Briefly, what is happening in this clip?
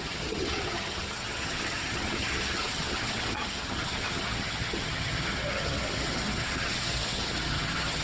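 Chopped vegetables sizzling in hot oil in a large metal kadai, a steady hiss, while a metal spatula stirs and tosses them with a few light clicks and scrapes against the pan.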